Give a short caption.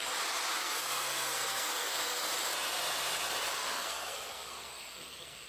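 A few light clicks.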